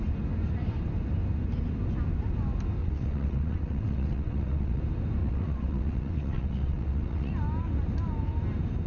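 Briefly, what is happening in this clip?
Airliner cabin noise in flight: the steady low rumble of the engines and the airflow over the fuselage, heard from a seat by the wing.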